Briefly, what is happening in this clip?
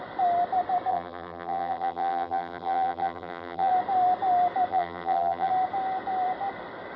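Marc NR-52F1 Pathfinder shortwave receiver's speaker playing a keyed Morse code tone over steady band hiss.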